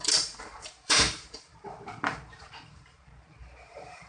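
Wooden chopsticks knocking against the side of a metal cooking pot as the contents are stirred: three sharp knocks, the loudest about a second in.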